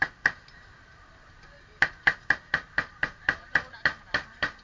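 A cleaver chopping roast meat on a thick round wooden chopping block. Three quick chops, a pause of about a second and a half, then a steady run of chops about four a second.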